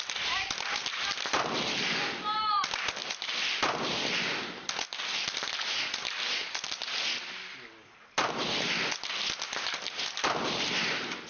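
Rifle shots from several shooters along a firing line, coming thick and irregular and sometimes overlapping, each with an echoing tail. There is a short lull about seven and a half seconds in, then the firing picks up again.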